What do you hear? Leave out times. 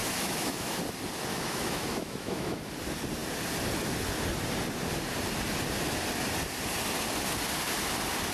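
Strong wind buffeting the microphone in gusts over the steady rush of breaking surf.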